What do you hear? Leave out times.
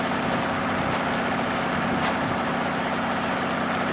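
Engine driving a circular sawmill running steadily.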